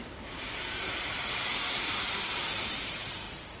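One long, slow, deep inhale through the nose, a hiss that swells and then fades over about three and a half seconds, paced to a count of eight as part of Kundalini long deep breathing.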